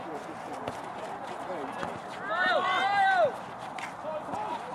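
Distant footballers calling out to each other on the pitch: one long raised shout about two and a half seconds in, then fainter calls, over faint knocks from play.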